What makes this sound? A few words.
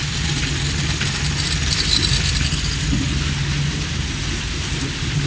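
electric train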